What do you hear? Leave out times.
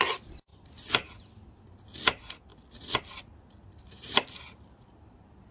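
Kitchen knife slicing an onion on a wooden cutting board.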